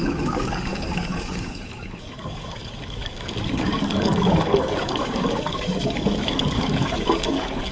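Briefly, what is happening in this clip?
Underwater sound of a scuba dive: steady rushing and gurgling water, with loud bubbling bursts of regulator exhaust bubbles.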